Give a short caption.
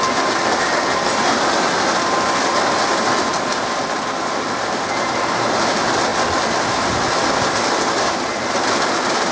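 Heavy rain pouring steadily in a downpour.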